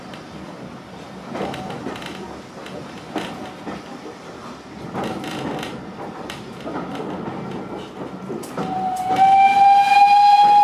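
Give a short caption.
Railway carriage running along the line behind a Peckett saddle-tank steam locomotive: a steady rumble with irregular knocks and clatter.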